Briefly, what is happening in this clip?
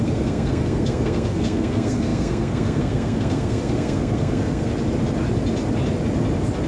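Steady low rumble of a ship under way: engine drone mixed with water rushing along the hull.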